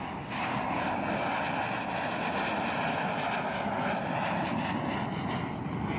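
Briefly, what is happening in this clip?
F-35 Lightning II's single F135 jet engine running at high power, a dense roar with a shifting, whooshing tone as the jet passes.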